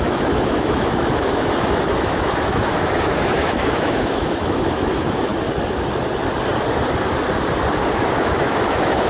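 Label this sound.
ocean waves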